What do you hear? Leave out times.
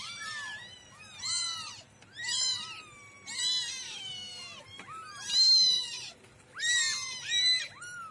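A litter of young kittens mewing over and over, several at once, in high-pitched cries that rise and fall.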